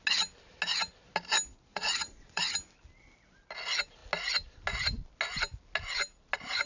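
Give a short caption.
Axe blade being sharpened by hand with a dry sharpening stone.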